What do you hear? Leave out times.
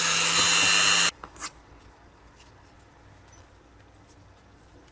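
Handheld Dremel rotary tool running at high speed, its small bit drilling and grinding into the bare diecast metal body of a toy car, the motor's note shifting a few times as the bit bites.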